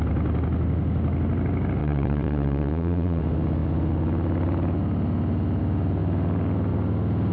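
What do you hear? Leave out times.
Harley-Davidson Breakout's 117 cubic inch Milwaukee-Eight V-twin running steadily under way through a Rinehart aftermarket exhaust, heard from on board the moving bike.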